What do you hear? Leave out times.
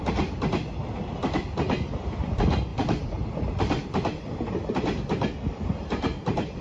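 Freight train hauled by an EF510 electric locomotive passing at speed.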